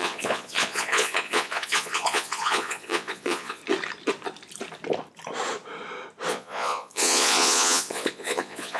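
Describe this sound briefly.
Ramen noodles being slurped in about four long, loud pulls, with wet chewing and small mouth clicks between them.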